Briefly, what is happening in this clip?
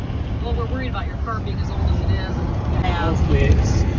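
Insects trilling in two steady high tones against a quiet background.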